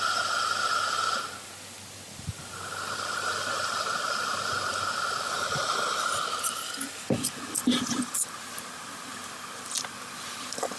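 Small 12 V DC fan inside a PVC-pipe fan heater running with a steady high whine, which drops out briefly about a second in and stops about six seconds in. Then come a few sharp clicks and knocks from handling the unit and its clip leads.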